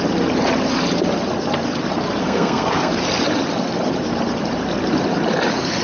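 Sea water splashing and lapping along the hull of a fishing boat. A sharp click comes about a second in, and a few lighter clicks and knocks follow.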